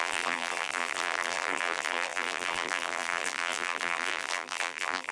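Audience applauding, a dense patter of hand claps that thins out and grows quieter near the end.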